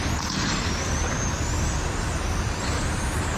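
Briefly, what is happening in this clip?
Several electric 1/10-scale RC cars racing on a carpet track, their motors whining high and gliding up and down in pitch as they speed up and slow for the corners, with a few short sharp noises now and then.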